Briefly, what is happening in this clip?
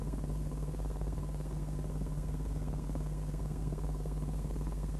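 Steady low electrical hum with a faint, steady high tone above it and no other sound: a soundtrack carrying no recorded sound, only noise from the transfer.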